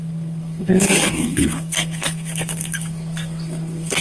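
Hands working at the top of a large cardboard shipping box to open it: a short scraping rustle about half a second in, then a few faint clicks, over a steady low hum.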